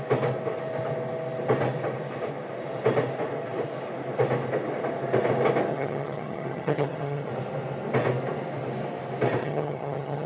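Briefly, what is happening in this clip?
JR East E233-7000 series electric commuter train running, heard from inside a motor car.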